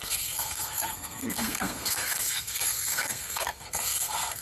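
Paper pages of a handmade junk journal being turned and handled by hand: a run of soft rustles and light taps, the loudest a little over two seconds in.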